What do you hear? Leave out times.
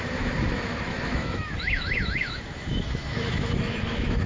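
City street traffic heard from a moving vehicle: engines running with a steady rumble.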